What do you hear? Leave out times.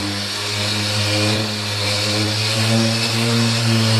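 Bosch random orbital sander with a vacuum cleaner attached for dust extraction, both running while the sander works body filler; the motor hum wavers in pitch as the pad is pressed on and moved.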